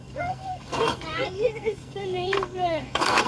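Young children's voices calling and chattering in high, sliding tones, with a short loud noisy burst about three seconds in.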